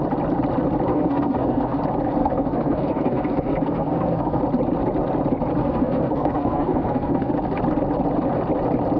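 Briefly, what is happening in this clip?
Water swirling in a vortex down a sink drain, a steady rushing of draining water.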